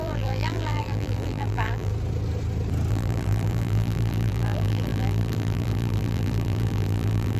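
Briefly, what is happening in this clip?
Truck engine running steadily, heard from inside the cab.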